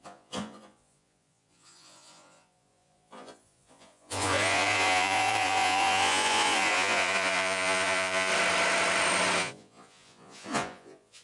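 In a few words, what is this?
food chopper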